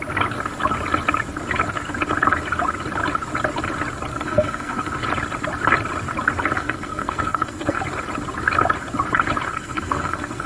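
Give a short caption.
Lake water lapping and gurgling around a small paddle craft, with many small irregular splashes and drips.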